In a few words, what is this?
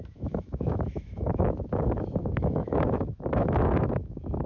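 wind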